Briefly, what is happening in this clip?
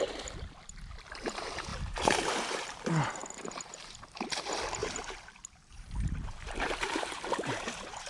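A hooked black bass splashing and thrashing in shallow water at the bank while it is played, with the fishing reel being wound in at intervals.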